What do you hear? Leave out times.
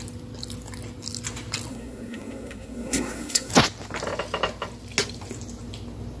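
Close-up mouth sounds of someone biting and chewing a tortilla-wrapped food: scattered wet smacks and crunches.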